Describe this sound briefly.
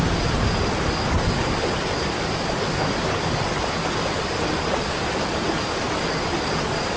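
Waterfall ambience: the steady rush of falling water, with a faint steady high tone throughout.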